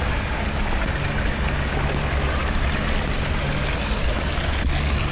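Steady rush of running water, with a faint low hum beneath it and a single dull thump about four and a half seconds in.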